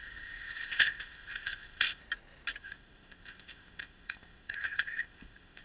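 Metal zipline hardware clicking and clinking as carabiners and the trolley are handled and unclipped, in irregular sharp clicks with a cluster near the end. A steady hiss fades out about half a second in.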